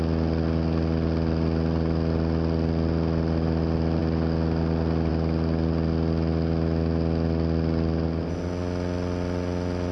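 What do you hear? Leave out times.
Zenith 801 floatplane in flight: its piston engine and Hartzell constant-speed propeller give a loud, steady drone. The drone steps abruptly in tone and level a few times.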